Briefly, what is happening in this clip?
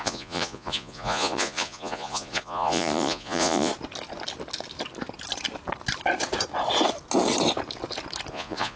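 Close-miked eating of braised fish: chewing, biting and sucking at the flesh, with many quick wet clicks and bursts of crunching throughout.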